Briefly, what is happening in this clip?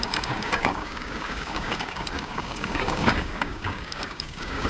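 Specialized Turbo Levo e-mountain bike ridden over rough dirt singletrack.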